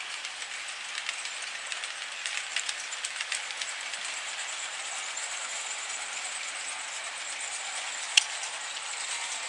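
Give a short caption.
HO scale model trains running on the layout track: a steady high hiss and rattle of small wheels and motors, with scattered light clicks.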